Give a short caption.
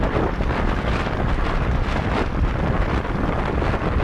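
Wind buffeting the microphone of a moving motorcycle, with the motorbike's engine and road noise running steadily underneath.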